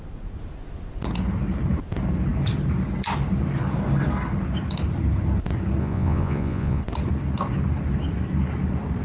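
Computer mouse clicks, sparse and irregular, about nine of them, one louder about three seconds in, over a low steady background hum.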